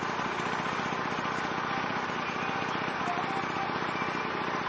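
Motorcycle engine running steadily while riding along.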